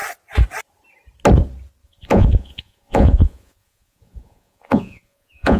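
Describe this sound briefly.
A quick run of hand-saw strokes in a white pine timber.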